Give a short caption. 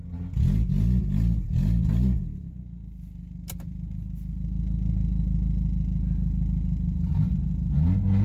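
Suzuki Sidekick's four-cylinder engine revving up and down again and again under off-road driving.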